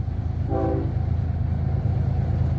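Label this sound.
freight train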